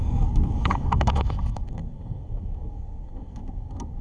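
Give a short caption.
Low rumble of wind on the microphone and water against a small fishing boat's hull.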